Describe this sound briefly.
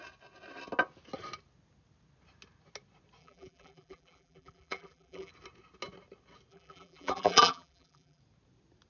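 Knocks and clinks of a rusty steel final drive cover being handled and turned over, its gasket rubbing. The knocks are scattered.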